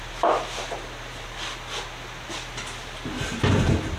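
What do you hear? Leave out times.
Steel sockets set down and shuffled on a wooden workbench: a few separate clinks and knocks.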